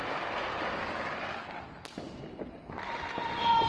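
Fireworks going off overhead: a wash of crackling in the first two seconds, then one sharp bang about two seconds in. A steady high tone starts about three seconds in and sinks slightly in pitch.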